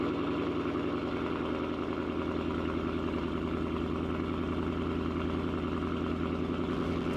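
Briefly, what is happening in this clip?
Cold start of a 2017 Mustang GT's 5.0 Coyote V8 through a Borla ATAK exhaust.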